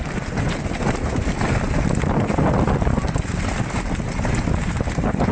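Wind buffeting the microphone on the open deck of a fishing boat at sea, over a steady low rumble of the boat and water.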